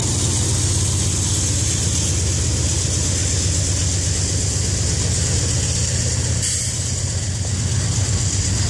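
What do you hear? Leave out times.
Freight train passing close by, with a steady rumble and hiss of steel wheels on the rails as the cars roll past.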